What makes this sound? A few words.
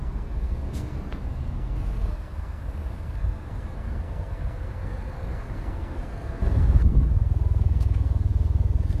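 wind noise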